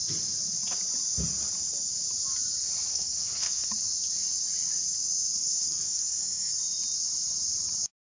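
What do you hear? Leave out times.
A loud, steady, high-pitched insect chorus.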